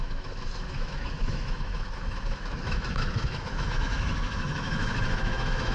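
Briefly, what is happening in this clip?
Steady rumble of wind and choppy sea around a small inflatable boat at sea.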